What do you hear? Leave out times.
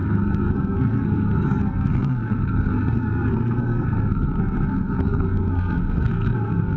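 Kawasaki KVF 650 ATV engine running under way on a rough trail. Its pitch rises and falls repeatedly as the throttle is worked.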